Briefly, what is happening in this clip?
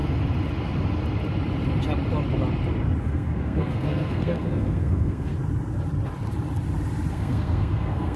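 Steady low rumble of road and engine noise inside a car cruising at highway speed.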